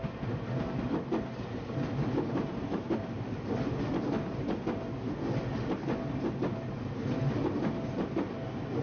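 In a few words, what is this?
train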